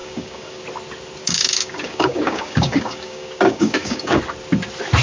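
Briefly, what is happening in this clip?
Fishing reel's ratchet clicking in two short bursts as the rod is worked, with scattered knocks of the rod and tackle against the boat and a faint steady hum underneath.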